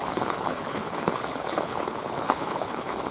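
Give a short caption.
Steady rain falling, with scattered ticks of single drops.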